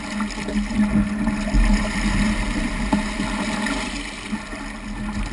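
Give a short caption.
Water rushing and splashing along the hull of a small sailing dinghy driving through choppy water, with a low uneven rumble.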